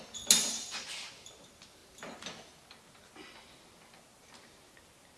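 A sharp metallic clink about half a second in, then a few fainter clicks and ticks, as a plastic sign-face strip is handled and clamped in a steel bench vise.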